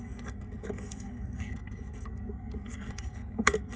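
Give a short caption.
Clear plastic wrap being picked at and peeled off a small cardboard toy box: scattered faint crinkles and scratches, with a few sharp clicks.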